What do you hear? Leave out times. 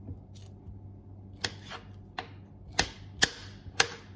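Kitchen knife slicing a peeled potato.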